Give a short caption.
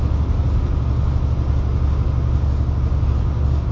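Steady low rumble of a truck's engine and tyres on the highway, heard from inside the cab while cruising at a constant speed.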